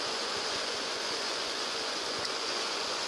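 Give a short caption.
Fast whitewater rushing steadily past and around a kayak, with a few short sharp knocks now and then.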